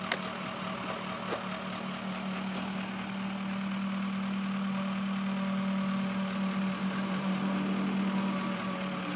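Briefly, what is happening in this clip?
Tractor backhoe engine idling steadily.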